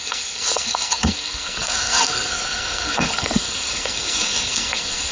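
Chayote fruits being set into a woven bamboo basket: a few soft, scattered knocks and rustles of the fruit against the bamboo weave, the sharpest about a second in.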